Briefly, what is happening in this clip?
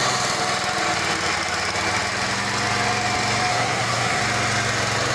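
Small stationary diesel engine running steadily, driving a belt-driven coffee pulper as coffee cherries are fed through it.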